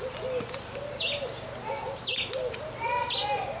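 Birds calling: a continuous run of low, arching notes repeated several times a second, with higher, downward-sliding chirps every second or so.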